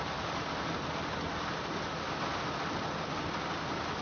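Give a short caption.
Hard rain falling on a car's roof and windshield, heard from inside the moving car as a dense, steady hiss over a low steady drone from the car.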